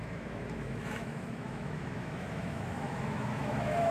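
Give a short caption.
Steady road traffic noise.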